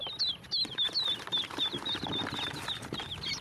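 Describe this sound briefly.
Newly hatched yellow ducklings peeping.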